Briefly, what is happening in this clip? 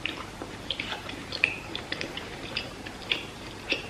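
A person chewing a mouthful of pulled pork sandwich.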